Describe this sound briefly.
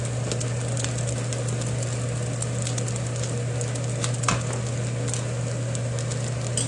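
Kimchi fried rice sizzling in a non-stick wok while a wooden spoon stirs and scrapes it.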